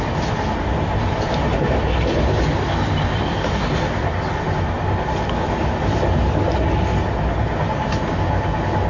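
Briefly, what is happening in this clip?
Steady low rumble of a moving passenger train heard from inside an air-conditioned coach running at speed, with faint occasional clicks.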